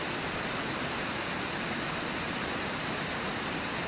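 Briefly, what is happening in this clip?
Whitewater of the Brooks River at Brooks Falls, rushing steadily and without a break.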